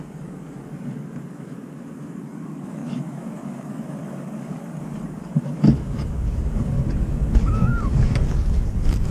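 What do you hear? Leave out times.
Storm wind rumbling and buffeting around a barn owl's roosting box.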